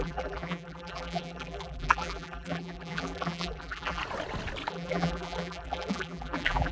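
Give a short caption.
Kayak paddle strokes splashing and dripping water alongside a plastic kayak hull.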